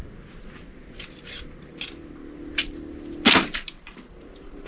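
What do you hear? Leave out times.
Dry sticks snapped underfoot on concrete: sharp separate cracks.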